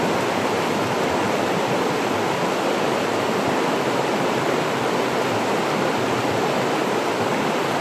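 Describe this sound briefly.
Steady rush of a river's flowing water, an even hiss with no breaks.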